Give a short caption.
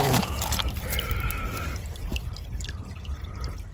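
Shallow creek water trickling faintly over gravel, under a steady low rumble.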